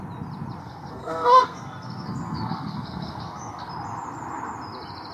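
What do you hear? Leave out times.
Canada goose honking.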